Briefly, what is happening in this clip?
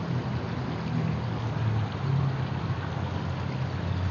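Water splashing steadily into a koi pond from an inlet, a continuous rush of falling water.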